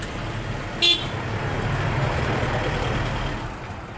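A short horn toot about a second in, then a vehicle passing on the road, its noise swelling and fading away near the end.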